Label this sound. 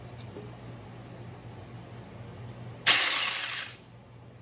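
chainsaw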